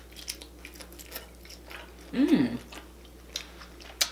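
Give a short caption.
Close-up chewing of sauce-covered rotisserie chicken, with many small wet mouth clicks and crackles.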